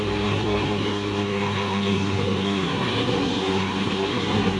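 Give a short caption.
Caterpillar D6R XL crawler bulldozer's diesel engine running hard as the machine works earth. The engine note sags and climbs back up several times.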